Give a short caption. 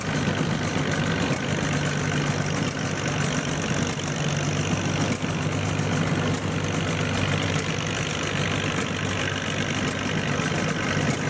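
Old International Harvester farm tractor engines idling steadily at low speed, waiting to hook to the pulling sled.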